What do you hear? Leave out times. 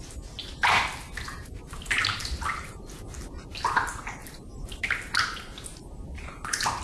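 Water in a filled bathtub, faintly sloshing and dripping as a bather moves.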